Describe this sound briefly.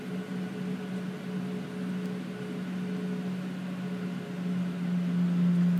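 Steady low hum inside the cabin of a Boeing 737-800 moving on the ground with its engines running. The hum swells louder a few times and dips slightly in pitch for a while.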